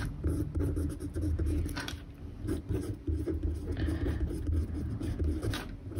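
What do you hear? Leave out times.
Pen writing by hand on a postcard: faint, irregular scratching strokes with small ticks as the pen moves and lifts.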